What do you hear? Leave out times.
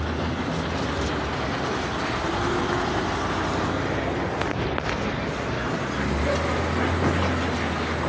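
Diesel engine of a container tractor-trailer running steadily.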